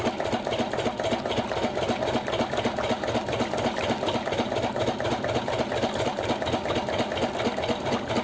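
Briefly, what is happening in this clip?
Small motor in a toy engine model running steadily, driving a string belt, pulleys and a crank linkage that work two miniature hand-pump handles.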